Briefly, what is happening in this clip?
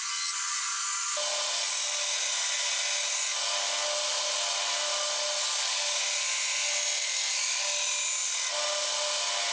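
Bench belt grinder running while a steel blade made from an old file is pressed against the abrasive belt, giving a steady grinding hiss over the motor's hum.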